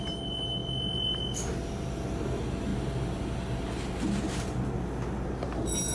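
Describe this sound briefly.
Station platform ambience beside a stationary electric train.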